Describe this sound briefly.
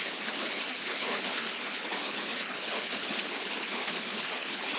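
Heavy rain falling steadily, a constant hiss, with runoff streaming off the edge of a corrugated roof.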